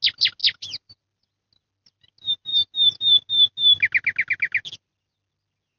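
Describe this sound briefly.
A bird singing three short phrases of quick repeated notes with pauses between them.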